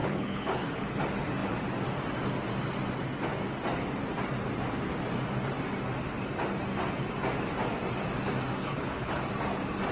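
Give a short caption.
R142-family New York City subway train running on the track with a steady loud rumble and a low hum.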